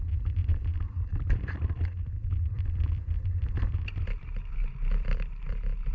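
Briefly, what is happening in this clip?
Mountain bike ridden over a rough, leaf-strewn forest trail, heard through a bike- or body-mounted action camera: a steady low rumble of wind and jolting on the microphone, with the bike's rattles, clicks and knocks as it bumps over the ground.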